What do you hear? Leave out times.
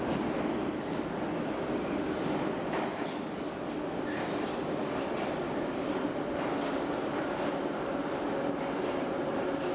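Moscow Metro 81-717.5M subway train running past the platform with a steady rumble of wheels on rail and faint clicks.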